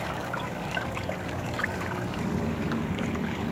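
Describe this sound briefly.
Water lapping and trickling against the hull of a small outrigger boat, a steady watery wash. In the last part a few short, sharper splashes stand out.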